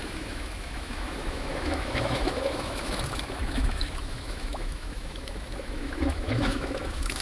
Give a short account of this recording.
Ocean waves crashing sound, Sony PCM D50